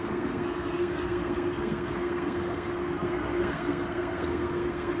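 A steady machine hum, one constant tone over an even rushing noise.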